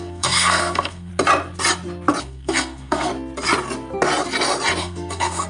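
Metal spatula scraping and stirring dry wheat flour and gram flour against the sides and bottom of a metal kadhai, a quick run of scraping strokes as the flour is dry-roasted on low flame.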